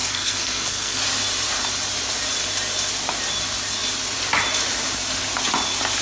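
Steady frying sizzle from beef burger patties in a hot greased pan, with a few light clicks about two-thirds of the way through.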